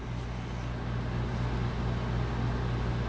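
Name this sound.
room hum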